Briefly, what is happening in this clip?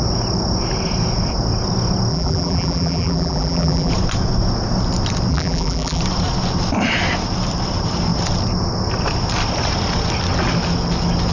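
Outdoor pond-side ambience: a steady noise bed with a constant high-pitched buzz and a faint low hum.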